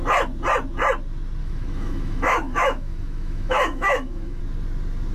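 European Doberman puppy barking inside a vehicle cabin: about nine sharp barks in short clusters, four quick ones, then two pairs and a last single bark. They are alert barks at men approaching the vehicle.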